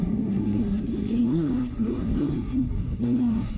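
Dirt bike engine running under way, its pitch rising and falling with the throttle, with a sharp rev up and back down about one and a half seconds in and another rise near the end.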